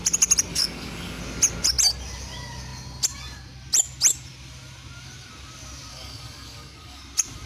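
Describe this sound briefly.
Caged crimson sunbird (sepah raja) calling.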